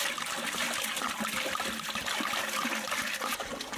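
Water poured from a large plastic water jug into a big aluminium cooking pot, glugging irregularly a few times a second as it runs out. A loud hiss at the very start stops after a moment.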